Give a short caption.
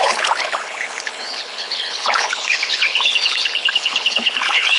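Birds chirping and calling.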